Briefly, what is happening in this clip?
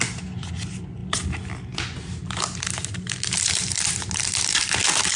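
Trading cards being handled in the hands.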